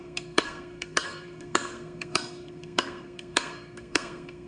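Blacksmith's hammer striking hot quarter-inch mild steel flat stock, about ten evenly spaced blows with a few lighter taps between them, setting down a shoulder in the middle of the bar.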